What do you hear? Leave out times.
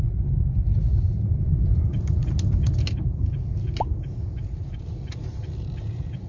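Steady low rumble of a moving car heard from inside its cabin, with a few faint clicks.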